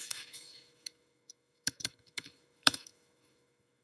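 Keystrokes on a computer keyboard: a handful of separate sharp clicks spread over the few seconds, the loudest about three seconds in.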